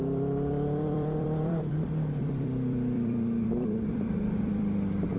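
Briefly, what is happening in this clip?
Motorcycle engine heard from the rider's seat, accelerating through the gears.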